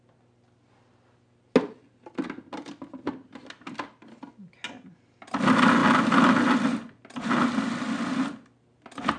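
Plastic clicks and knocks as a food processor's lid and pusher are fitted on the bowl, then the food processor motor whirs in two pulses, about a second and a half and then about a second long, chopping chunks of super-firm tofu into crumbs.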